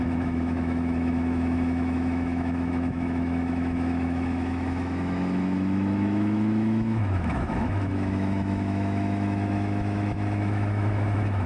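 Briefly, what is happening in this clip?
Suzuki GSX1300R Hayabusa's inline-four engine under way.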